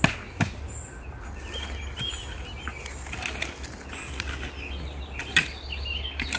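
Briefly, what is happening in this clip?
Steel shovel digging and scraping soil, with scattered sharp knocks as earth is packed around a plastic pond tub. A few short chirps come through in between.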